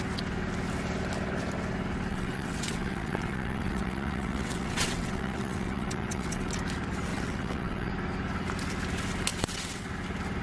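A steady, even motor hum like an engine idling runs throughout, with scattered sharp snaps and rustles of twigs and leaves from branches being pulled and picked.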